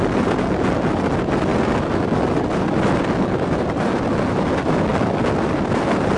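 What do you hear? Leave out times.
Steady rush of wind and track noise at the window of a moving passenger train, with the wind buffeting the microphone.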